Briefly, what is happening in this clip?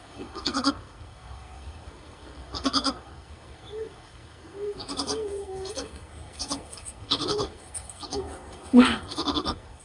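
Nigerian Dwarf goats bleating in a kidding pen just after a birth.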